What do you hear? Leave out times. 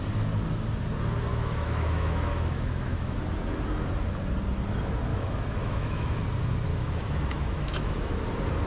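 Steady motor-vehicle engine and traffic noise, rising and falling in pitch in places, with a few light metal clicks of a T-handle wrench on the scooter's CVT cover bolts.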